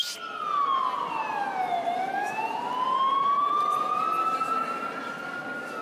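Recorded police-style siren played over a hall's sound system: a fast warbling yelp that cuts off under half a second in, then a slow wail that falls in pitch, bottoms out about two seconds in, and rises again.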